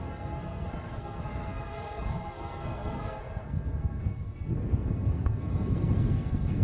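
Diesel freight locomotive's multi-chime air horn sounding as the train approaches: one long blast of about four seconds, then a second blast starting near the end. Wind buffets the microphone underneath.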